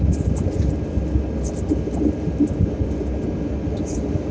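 Steady low rumble and hiss from a peregrine falcon nest-box microphone, with a few faint, short scratching ticks as the falcon shifts on the gravel scrape over its eggs.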